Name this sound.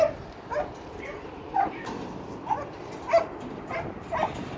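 dog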